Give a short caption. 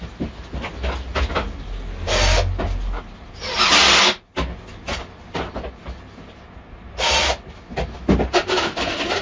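A cordless drill driving screws into a wooden workbench frame and plywood top, heard as many short bursts with gaps between them, along with the rubbing of wood being handled.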